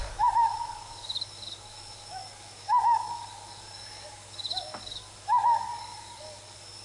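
An owl hooting in a forest ambience: three short single hoots, one about every two and a half seconds, with faint high bird chirps in between.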